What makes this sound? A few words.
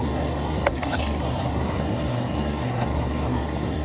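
car engine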